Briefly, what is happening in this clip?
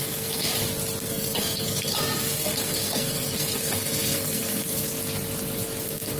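Sliced garlic, shallots, red chilli and ginger sizzling in a little oil in a metal wok, with a metal spatula scraping and clicking against the pan as they are stir-fried until fragrant. A steady hum runs underneath.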